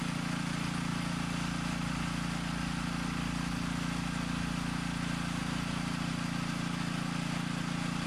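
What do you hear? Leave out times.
Small engine of a drum-mounted sealcoat sprayer running steadily at constant speed, driving the pump while asphalt sealer is sprayed.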